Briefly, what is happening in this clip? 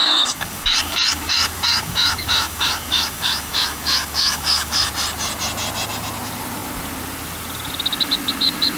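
Recorded lure call of a snipe-type wading bird.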